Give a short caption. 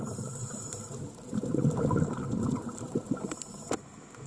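Scuba diver breathing through a regulator underwater.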